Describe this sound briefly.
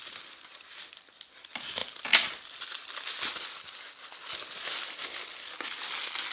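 Orange plastic courier mailer bag crinkling and crackling as it is handled and pulled open by hand.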